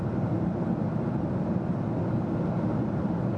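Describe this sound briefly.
Boeing 777-200 cabin noise in flight: a steady, even roar of the engines and the air rushing past the fuselage, with no changes.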